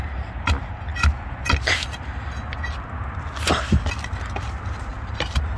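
Steel shovel blade chopping into root-filled soil around a buried iron piece: several sharp, irregularly spaced strikes, the loudest a little under two seconds in.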